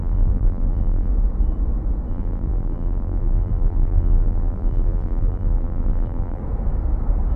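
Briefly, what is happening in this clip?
Distant jet airliner engines running on and over the runway, a steady rumble.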